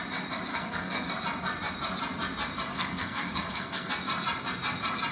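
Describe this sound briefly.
OO gauge model freight train of small open wagons running along the track, with a fast, even rhythmic clatter of wheels on the rails.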